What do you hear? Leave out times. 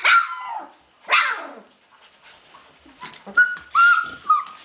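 Hungarian vizsla puppies whining and squealing: many short, high-pitched cries that rise and fall, coming in quick overlapping runs.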